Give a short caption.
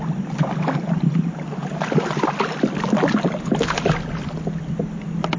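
Water lapping and splashing against a kayak's hull, with scattered light clicks and knocks from the fishing rod and reel being handled.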